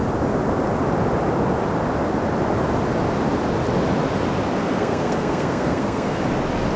Soundscapes > Nature
WATRSurf-Gulf of Mexico Strong Surf, Breaking Waves, Shoreline 630AM QCF Gulf Shores Alabama Zoom H3VR
Early Morning waves, strong surf, Gulf of Mexico, Gulf Shores, Alabama. Surf at a distance of 25 yards away.